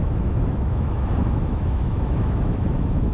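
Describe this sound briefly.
Steady rumble of wind and road noise on the microphone.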